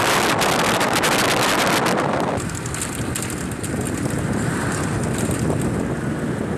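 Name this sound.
road vehicle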